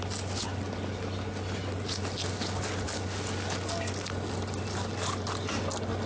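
Two guinea pigs chewing watermelon: faint, irregular crunching clicks of their bites into the wet flesh, over a low steady hum.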